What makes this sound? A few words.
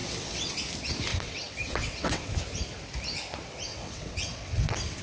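bird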